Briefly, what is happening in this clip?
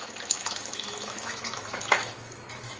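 Hot water poured from a flask into an aluminium kadai of masala gravy, with a steel spatula stirring it in and clinking sharply against the pan several times.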